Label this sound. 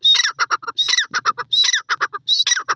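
francolin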